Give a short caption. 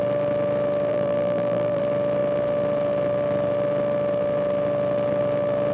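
Steady cockpit drone of a KR-2S homebuilt light aircraft climbing under power. It is an even, unchanging hum with one fixed whine running through it.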